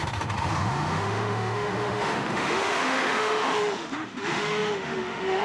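Drag-race Chevrolet LUV pickup's engine launching off the line and accelerating hard down the strip. Its pitch climbs, drops back twice at the gear changes about two and four seconds in, and climbs again.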